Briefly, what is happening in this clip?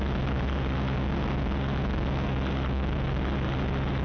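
Motorcycle engine running steadily at cruising speed, very loud, with wind rushing over the microphone.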